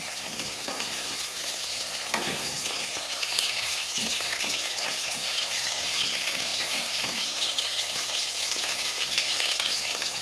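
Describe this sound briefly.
Sweet potato chunks deep-frying in hot oil in a pan: a steady bubbling sizzle, with a few light knocks as a wooden spatula turns them.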